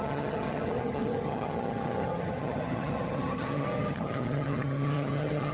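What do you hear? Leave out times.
Racing engines running hard at high revs, several engine notes climbing slowly in pitch for most of the time.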